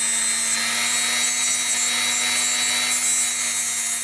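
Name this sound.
rotary tool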